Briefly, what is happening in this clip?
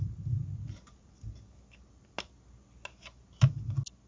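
Small plastic model-kit parts being handled and fitted into a plastic car body: soft rubbing and scraping by the fingers.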